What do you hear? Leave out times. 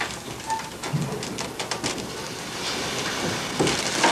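Dry black ash splints rustling, scraping and clicking as they are handled and woven into a basket.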